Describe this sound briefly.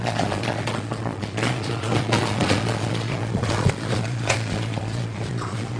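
Irregular light clicks and taps.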